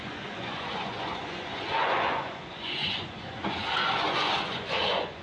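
Plastering trowel scraping over plaster of Paris on the corner of a concrete beam, in several strokes about a second apart, over a steady background noise.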